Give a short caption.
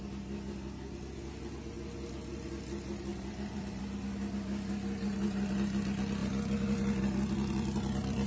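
Ford Zakspeed Capri Turbo race car's turbocharged four-cylinder engine running at idle.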